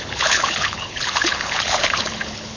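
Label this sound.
fish splash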